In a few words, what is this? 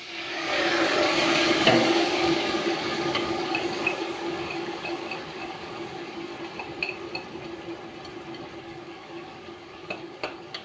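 sizzling food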